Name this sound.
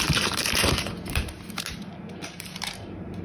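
foil wrapper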